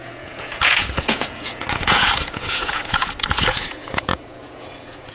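A deck of playing cards handled on a table: a spread swept together and spread out again, with quick clicks and snaps of the cards and a short rustling slide about halfway through.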